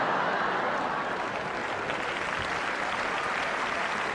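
A large live audience applauding steadily, many hands clapping together in a dense, even patter.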